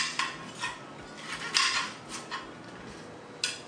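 Chef's knife chopping celery on a cutting board: about seven sharp, irregular knocks of the blade striking the board, with three close together in the first second and the last one near the end.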